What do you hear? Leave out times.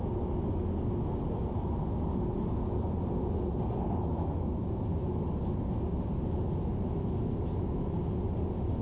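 Steady, loud rumble of a London Underground 1973 stock train running through a tunnel, heard inside the carriage: wheels on rail and running gear.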